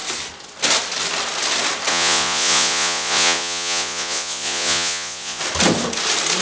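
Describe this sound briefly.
Plastic shipping bags rustling and crinkling as packages are pulled out and handled.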